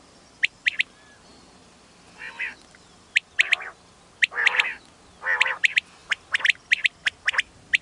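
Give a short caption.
Common quail (batair) calling: short, sharp notes, often in twos and threes, mixed with longer, lower nasal notes, repeated irregularly.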